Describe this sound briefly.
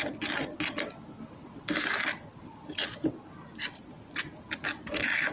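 A thin utensil stirring sticky glue-and-activator slime mixture in a small stainless-steel bowl, scraping and clicking irregularly against the metal sides.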